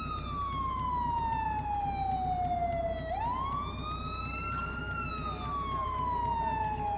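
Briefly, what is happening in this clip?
American fire truck siren sounding the wail: each cycle climbs quickly in pitch.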